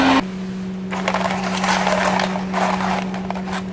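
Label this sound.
heat gun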